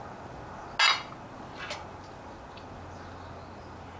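Metal pot lid lifted off a cooking pot: one sharp metal clank about a second in, then a lighter clink about a second later.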